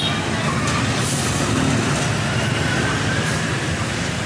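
Steady street traffic noise, with engines running by.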